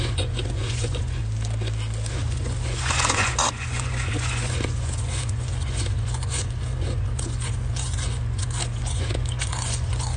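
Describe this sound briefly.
Close-miked biting and chewing of crunchy freezer frost.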